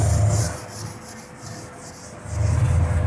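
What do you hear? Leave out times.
Whiteboard duster rubbing across a whiteboard in repeated back-and-forth strokes as the writing is wiped off.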